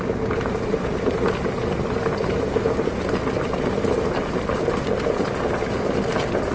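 Electric kettle at a full boil, a steady bubbling rush that stops suddenly with a click near the end as the kettle switches off, the water done.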